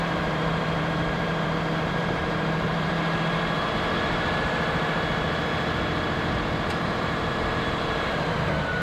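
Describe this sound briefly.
Valtra tractor's diesel engine running steadily as it drives along.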